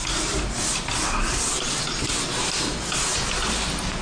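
Whiteboard eraser being rubbed briskly back and forth across a whiteboard, wiping off marker writing in a run of repeated swishing strokes, about two to three a second.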